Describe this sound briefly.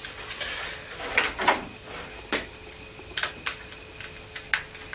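Plastic clicks and light knocks from a UK three-pin mains plug being closed up and its cover screw tightened with a screwdriver.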